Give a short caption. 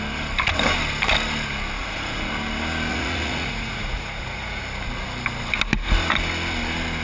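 Can-Am Outlander XMR 1000 ATV's V-twin engine running at low, steady revs on a slow climb, its pitch wavering a little.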